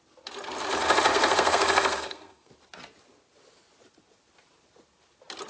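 Bernina Aurora 440 QE sewing machine stitching in short tacking runs: it speeds up, runs for nearly two seconds and stops, then after a pause with a few faint clicks it starts stitching again near the end.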